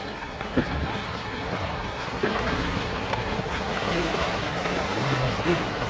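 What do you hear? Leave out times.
Steady wash of open-sea waves and wind.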